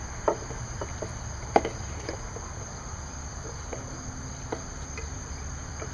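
Scattered light clicks and taps of plastic and metal as a lawnmower engine's recoil starter pulley is pried and lifted out of its housing. Under them runs a steady high chirring of insects.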